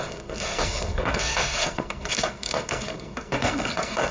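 Old kitchen faucet's hose and supply-line fittings being worked loose and handled: scattered light metallic clicks and clinks, with a brief rustle about a second in.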